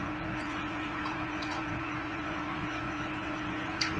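Steady electrical hum over a background hiss, with a sharp click about four seconds in.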